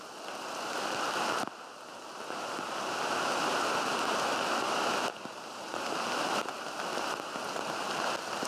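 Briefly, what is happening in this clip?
Heavy rain pouring down: a dense, steady hiss with scattered sharp drop taps.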